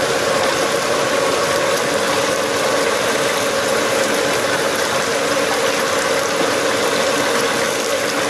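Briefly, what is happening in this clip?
Battered fish pieces deep-frying in a large wok of hot oil.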